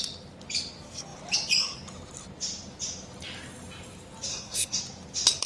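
Baby parrot chicks calling in short, raspy bursts. Near the end come a few sharp clicks of the metal syringe tip against the steel bowl of hand-feeding formula.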